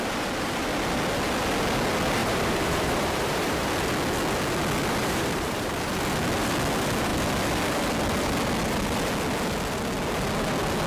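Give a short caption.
The Falcon 9 first stage's nine Merlin engines firing at liftoff and through the first climb: a loud, steady rush of rocket noise.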